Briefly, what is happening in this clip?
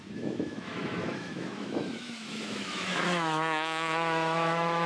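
KIA Picanto rally car's small petrol engine revving hard under full throttle, its pitch climbing through the gears and dropping at each upshift and when the driver lifts off.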